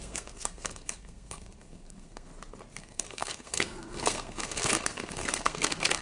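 Thin clear plastic bag around a camera battery crinkling as it is handled and pulled open. It is a run of small crackles, sparse at first and busier in the second half.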